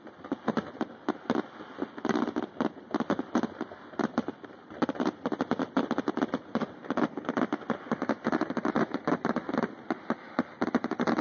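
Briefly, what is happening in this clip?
Fireworks display with aerial shells bursting in a rapid, dense run of bangs.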